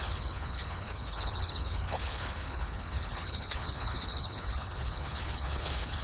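Insects chirring steadily and high-pitched in waterside reeds, with two short trills. A single sharp click comes about three and a half seconds in, as a rod is cast.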